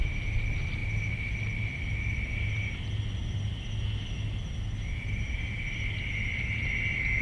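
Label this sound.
animal call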